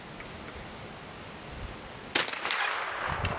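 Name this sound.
rifle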